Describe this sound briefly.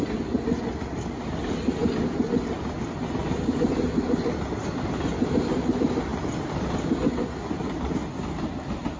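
TTC Toronto Rocket subway train running along open track, its wheels clicking over rail joints with a low pulsing hum underneath.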